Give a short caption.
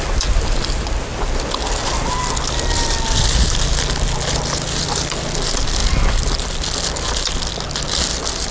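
Close-up eating sounds: chewing and mouth noises while roast chicken is pulled apart by hand, with crackling and crunching of the crisp skin and crinkling of plastic food gloves, broken by scattered sharp clicks. A faint low hum runs underneath.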